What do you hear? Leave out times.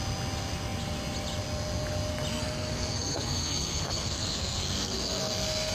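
Electric motor and propeller of a Carl Goldberg Husky 400 radio-controlled park-flyer plane whining in flight.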